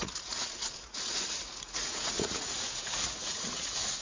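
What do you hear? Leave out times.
Gloved hands rummaging through cardboard boxes, papers and craft supplies: continuous rustling and crinkling with frequent light knocks.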